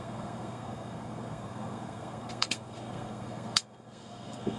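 Steady low background hum, with two light clicks a little past halfway and one sharp snap near the end, from handling or firing the .177 spring air pistol between chronograph shots.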